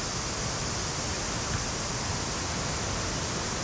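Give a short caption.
Waterfall: a steady rush of falling water that does not let up.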